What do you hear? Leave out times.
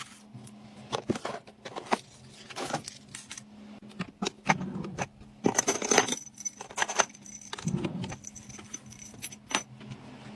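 Metal key rings and plastic self-defense keychains jangling and clicking as they are handled and set into a small plastic case, in scattered irregular clatters with brief rustles of shredded paper filler.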